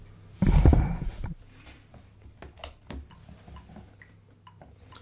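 A sharp knock at the very start, a loud low rumbling rustle from about a half to one and a half seconds in, then scattered small clicks and taps.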